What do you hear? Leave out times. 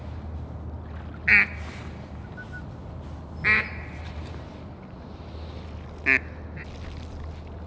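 Duck quacks.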